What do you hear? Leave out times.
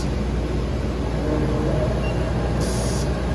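Steady low hum of the machinery in an automated injection-molding and robot cell.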